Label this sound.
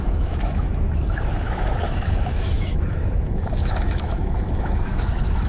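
fish splash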